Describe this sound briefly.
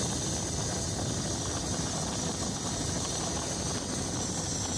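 Helicopter in cruising flight heard from on board: steady engine and rotor noise with a thin, steady high whine above it.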